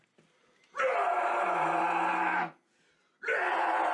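Two harsh extreme-metal vocal screams, each about a second and a half long, with a short gap between them, sung into the microphone as a level check before recording vocals.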